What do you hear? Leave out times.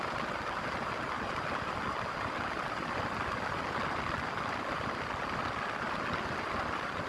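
Yamaha 150 cc single-cylinder motorcycle cruising steadily at highway speed, its engine drone blended with a constant rush of wind and road noise, with a thin steady high whine on top.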